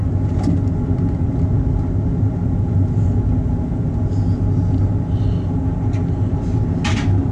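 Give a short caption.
Passenger boat's engine droning steadily, heard from inside the cabin.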